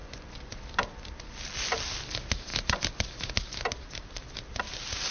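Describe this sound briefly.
Idle tapping: plastic-gloved fingers tapping on a wooden chair armrest and a foot in a shoe cover tapping on a wooden floor.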